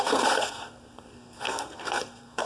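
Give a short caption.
Small items being handled and shifted around in a desk drawer.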